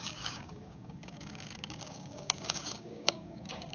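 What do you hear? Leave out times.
Scissors cutting paper: a long run of irregular snips as the blades work around the edge of a cutout.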